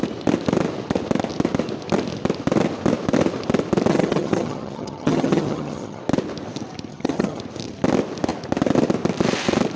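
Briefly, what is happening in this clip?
Fireworks display at close range: a rapid, continuous barrage of bangs and crackling.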